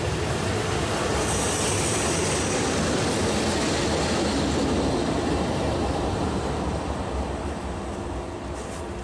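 Electric locomotive ES499.1001 (class 362.001) passing at speed without a train, with a dense rumble of wheels on rail. The noise swells as it goes by, with a hissing high squeal for a second or two soon after the start, then fades away over the last few seconds.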